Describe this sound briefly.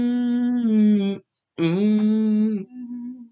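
A man humming a cappella with closed lips: a string of held notes in short phrases, stepping down in pitch.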